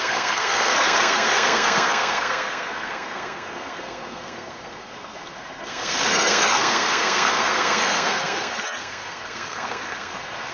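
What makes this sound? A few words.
waves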